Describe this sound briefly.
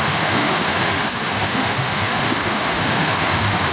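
Steady rush of river water swirling over rocks at the mouth of a culvert and spilling down a small cascade.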